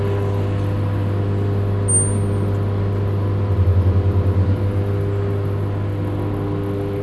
Berlin, Hamburger Bhf, exhibition - berlin, hamburger bhf, exhibition
Inside the right wing of the exhibition building on the first floor. The sound of the Ikeda exhibition db and visitors walking around - here the black room.
soundmap d - social ambiences, art places and topographic field recordings
7 February 2012, 15:31